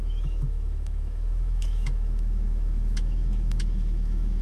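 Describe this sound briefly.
Steady low rumble inside the cabin of a Mercedes-AMG CLA 45, its 2.0-litre turbocharged inline-four idling, with a few faint clicks from the controls being worked.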